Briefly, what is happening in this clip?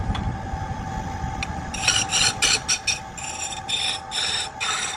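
Wood lathe spinning a wooden spindle while a hand-held turning chisel cuts it. A scraping hiss of shavings comes and goes with each pass of the tool, over a steady hum.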